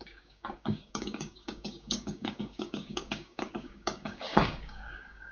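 Light, irregular clicking of small tactile push-button switches under the fingertips as they are pressed into and over a 4x4 hex keypad circuit board, with a soft bump near the end.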